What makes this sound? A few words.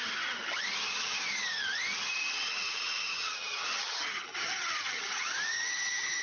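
electric drill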